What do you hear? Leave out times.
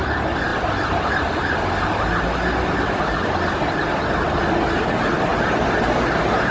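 Street ambience: traffic rumbling low, under a steady, rapidly pulsing high buzz that runs on without a break.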